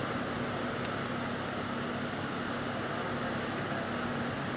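A machine running steadily: a low hum under an even rushing noise.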